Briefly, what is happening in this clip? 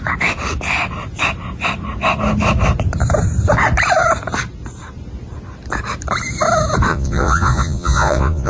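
Shih Tzu "talking": a string of short vocalizations that bend up and down in pitch, on and off.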